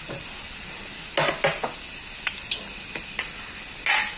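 Peanuts, roasted gram and cashews frying in ghee in a steel pan: a faint steady sizzle with a few sharp clicks and lighter ticks, the loudest click about four seconds in.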